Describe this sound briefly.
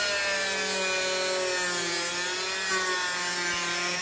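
Makita compact circular saw with a 1 mm abrasive cutting disc cutting through a van's sheet-steel roof panel.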